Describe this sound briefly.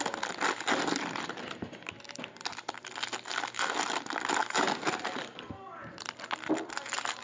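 Foil wrappers of trading-card packs crinkling as hands tear them open.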